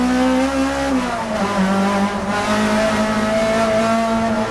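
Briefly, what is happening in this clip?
Racing car's engine heard from inside the cockpit, pulling hard under full acceleration.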